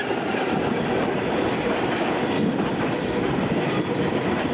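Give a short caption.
A freight train's wagons rolling past close by: steady, loud wheel-on-rail noise, with a few brief high wheel squeals.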